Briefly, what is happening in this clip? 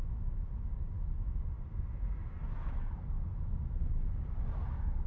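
Road noise inside a moving car, picked up by a windshield dashcam: a steady low rumble of tyres and engine.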